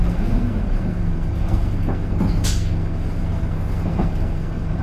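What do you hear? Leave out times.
Bus engine heard from inside the passenger saloon.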